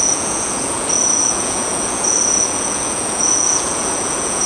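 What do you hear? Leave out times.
Forest insects calling.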